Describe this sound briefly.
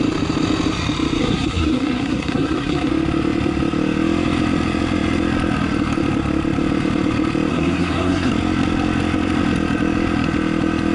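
Dirt bike engine running steadily as the bike is ridden over loose dirt, heard close up from the bike itself.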